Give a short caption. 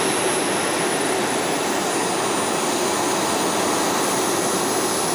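Miniature jet turbines of a large radio-controlled Boeing 747-400 model running as it taxis: a loud steady rush with a thin, high turbine whine that wavers up and down in pitch.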